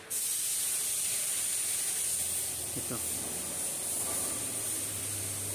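Steady hiss with a faint low hum; it drops out briefly just after the start.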